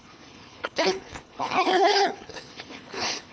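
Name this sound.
baby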